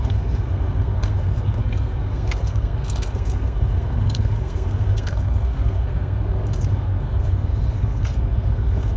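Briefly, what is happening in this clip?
A man biting into and chewing a sandwich close to the microphone, with scattered short wet clicks of the mouth, over a steady low rumble in the vehicle cab.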